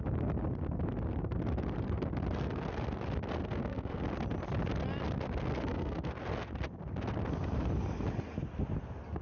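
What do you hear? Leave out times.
Strong wind buffeting the phone's microphone, a heavy rumbling rush mixed with passing car traffic.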